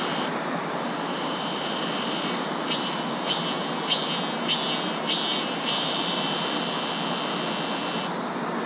대한민국 서울특별시 서초구 서초4동 서초중앙로28길 10 - Summer, Amaemi Cicada(Meimuna opalifera), Apartment Park
Amaemi Cicada(Meimuna Opalifera) making its distinctive noise at Apartment Park.
6 August 2019